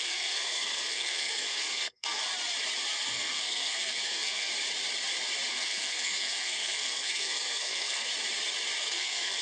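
Steady, even hiss like static, with no rumble or impacts, cutting out for a moment about two seconds in as the short clip loops.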